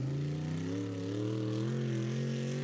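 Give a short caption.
Mud racing truck's engine revving hard under full acceleration through the mud.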